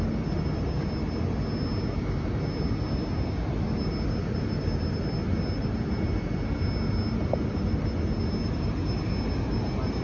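New Alstom-built Transperth C-series electric railcar standing at the platform, its onboard equipment running with a steady whooshing hum and a faint high steady whine. A small click about seven seconds in.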